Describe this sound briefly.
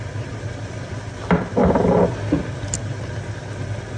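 Kitchen handling sounds as spices are added to chicken in a glass bowl: a few short clinks and knocks of a metal spoon and containers against the bowl, over a steady low background hum.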